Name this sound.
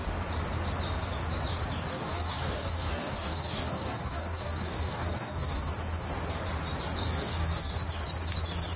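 insect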